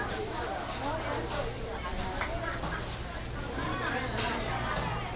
walking in the Traditional market, vendors peddling, Binaural recordings, Sony PCM D100+ Soundman OKM II
12 September, ~09:00